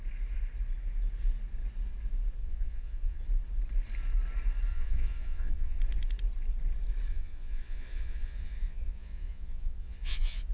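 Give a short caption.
Water lapping and sloshing against a fishing kayak's hull over a steady low rumble.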